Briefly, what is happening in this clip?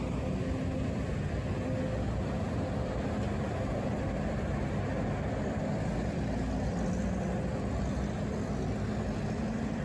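Steady road traffic: cars, pickups and heavy trucks driving past, with engine hum and tyre noise.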